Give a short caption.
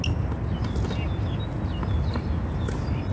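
Tennis balls struck by rackets and bouncing on a hard court during a rally.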